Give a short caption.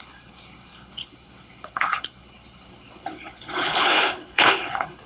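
Occasional faint clicks and clinks of tableware being handled around a ceramic soup bowl.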